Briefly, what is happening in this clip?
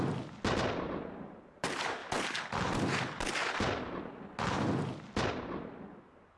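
Gunshots.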